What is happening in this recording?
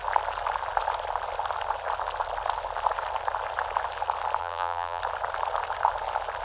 Sound effects > Natural elements and explosions
I have captured boiling water with a ZOOM H1 field recorder.
Bubbles, Water